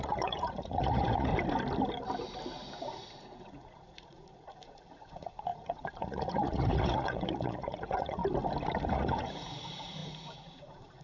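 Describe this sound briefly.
Scuba breathing through a regulator underwater.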